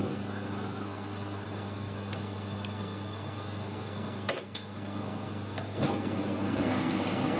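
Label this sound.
lathe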